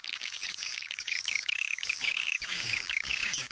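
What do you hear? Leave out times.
Many swiftlets chirping and twittering densely and without pause: a swiftlet call recording of the kind played to lure the birds into a nesting house.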